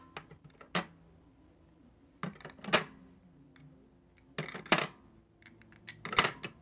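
2x2 coin holders clacking as they are handled and set into a storage box: a series of sharp clicks and knocks, about five bursts a second or two apart.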